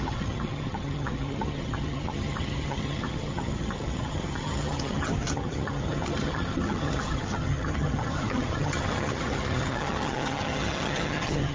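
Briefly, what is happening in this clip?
Scania truck's diesel engine running at low speed, a steady low rumble heard in the cab, with occasional knocks and rattles from the cab and trailer over the snowy road.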